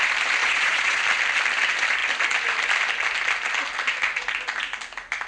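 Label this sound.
audience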